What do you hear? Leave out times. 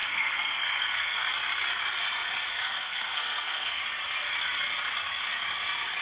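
Motor and gears of a Bachmann Class 37 model diesel locomotive running steadily along the track, a noisy-running model.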